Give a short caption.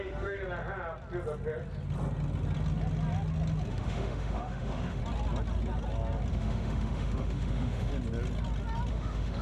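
Enduro stock cars' engines running around the track, a loud, dense rumble.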